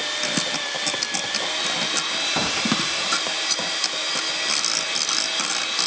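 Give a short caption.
Electric hand mixer running steadily with a whine and a rapid ticking rattle as its beaters whip cream, already whipped, in a stainless steel bowl to stiffen it further.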